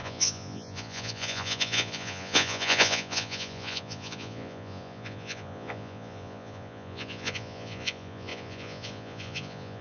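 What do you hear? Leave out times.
Small metal clicks and clinks from a hand driver working a bolt through a fender washer, coming irregularly.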